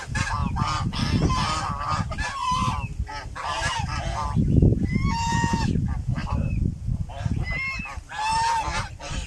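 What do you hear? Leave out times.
A flock of white domestic geese honking: many short, nasal calls overlapping and repeating.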